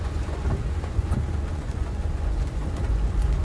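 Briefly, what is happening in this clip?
Rain falling on a car's windshield and body, heard from inside the stopped vehicle, over a steady low rumble.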